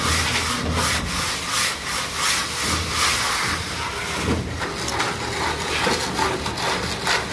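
Aluminium straight edge scraped back and forth across wet cement plaster, levelling the mortar with rhythmic rasping strokes about three a second. There is a sharper knock near the end.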